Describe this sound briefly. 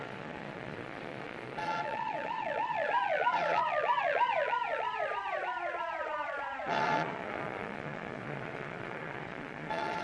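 Siren warbling rapidly up and down.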